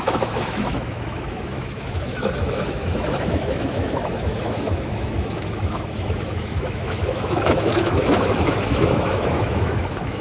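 Small waves lapping and splashing against the rocks of a breakwater on a calm sea, a little louder for a couple of seconds late on, over a steady low rumble of wind on the microphone.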